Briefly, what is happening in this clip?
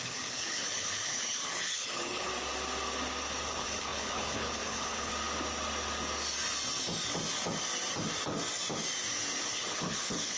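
Table saw running and ripping wooden boards into strips, its whine dipping and rising in pitch as cuts go through.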